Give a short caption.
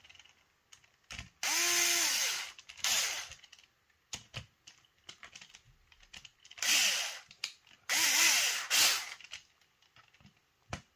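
Electric screwdriver driving screws into a paintball marker's body in several short bursts.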